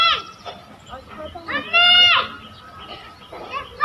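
Two short, high-pitched vocal calls, one at the start and one about two seconds in, each falling in pitch at its end, with a faint steady high tone underneath.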